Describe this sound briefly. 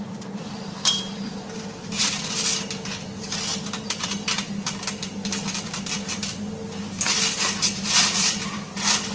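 Trampoline springs and frame creaking and clinking in short bursts as someone climbs onto it and starts bouncing.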